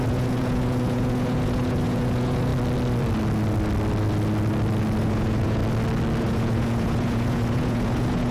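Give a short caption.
Motor and propeller of a GWS Focke-Wulf 190 RC model plane, recorded very loud from a camera on board.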